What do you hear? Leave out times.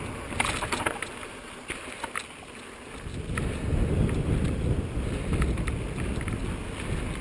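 Wind buffeting the microphone as a mountain bike rolls fast down a dirt singletrack, with tyre rumble and brief rattles over bumps.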